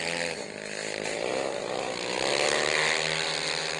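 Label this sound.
ATV engine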